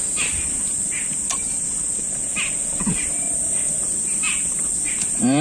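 Steady, high-pitched insect drone that holds unbroken, with a single click about one and a half seconds in. A man's voice breaks in near the end.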